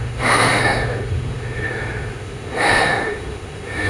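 A woman's faint breathing while she pulses in a wide squat: two soft breaths, one about half a second in and one near three seconds, over near silence.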